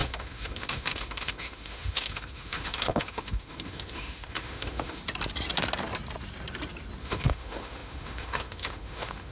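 Twigs and branches cracking and snapping among rustling foliage as someone pushes a way through dense woodland undergrowth, with irregular sharp cracks throughout and one heavier snap near the end.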